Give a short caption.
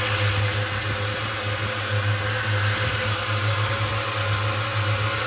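Three small 12-volt DC cooling fans running on a car amplifier, blowing quite a bit of air: a steady whir over a steady low hum.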